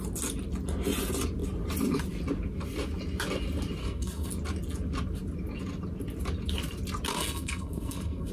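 A person chewing a mouthful of salad, with small clicks and scrapes of a fork in a plastic takeout bowl. One louder short sound comes about three-quarters of the way through.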